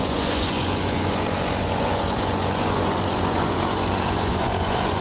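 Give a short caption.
Mini bike engine running steadily at riding speed.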